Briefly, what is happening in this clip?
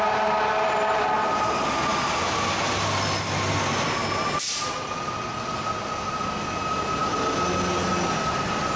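Fire truck siren sounding as the truck pulls away, holding near one pitch with slow dips and rises, over city traffic.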